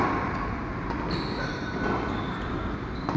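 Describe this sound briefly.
Badminton rackets striking a shuttlecock during a doubles rally.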